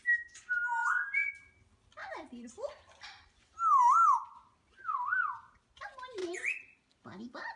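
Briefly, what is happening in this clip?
African grey parrot whistling.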